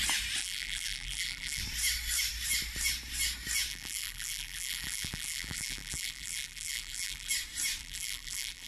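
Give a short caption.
LEGO Technic pneumatic system running.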